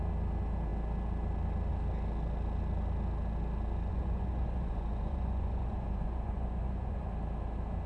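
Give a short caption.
Helicopter cabin noise in flight: the main rotor and engine drone steadily, with a constant high whine on top.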